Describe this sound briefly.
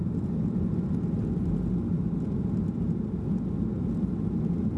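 Boeing 737-800's CFM56-7B turbofan engines at takeoff thrust, heard from inside the rear cabin: a loud, steady roar through the takeoff run.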